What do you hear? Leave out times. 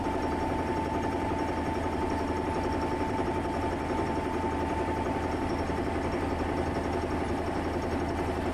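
A 1 HP Manjeet single-cylinder piston air compressor running steadily, pumping air into its tank.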